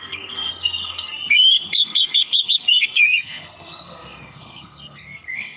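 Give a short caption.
Oriental magpie-robin singing.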